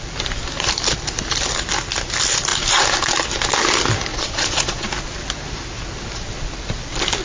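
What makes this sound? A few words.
card pack wrapper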